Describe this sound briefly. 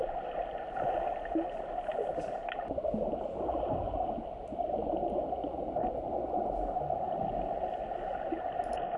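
Muffled underwater rushing and gurgling picked up by a GoPro sealed in its waterproof housing beneath the surf, with a low rumble and a few faint clicks.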